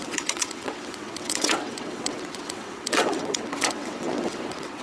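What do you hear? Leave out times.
Bicycle in motion rattling.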